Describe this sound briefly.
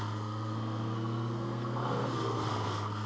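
An engine running steadily at a constant speed.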